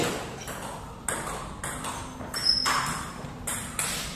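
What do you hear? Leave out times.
Table tennis rally: the ball clicking sharply off the paddles and the table.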